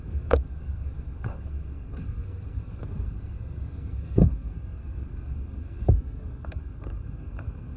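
Strong storm wind buffeting a car, heard from inside the cabin as a steady low rumble. Three loud sharp knocks on the car come about half a second in, near the middle and about six seconds in, with fainter clicks between.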